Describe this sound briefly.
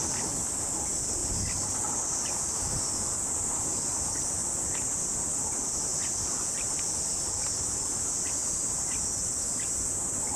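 A steady, high-pitched chorus of insects chirring in the field.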